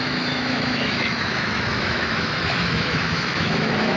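Steady outdoor noise, mostly wind buffeting the microphone, heaviest in the low end, with no single distinct event.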